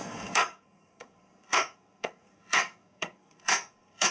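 Hammer striking a punch, eight sharp knocks about two a second, loud blows alternating with lighter ones, each with a short ring. The punch is splitting under the blows.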